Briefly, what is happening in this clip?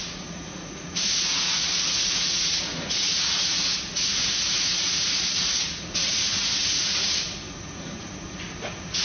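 Compressed-air paint spray gun hissing as it sprays black colour coat onto a truck grille.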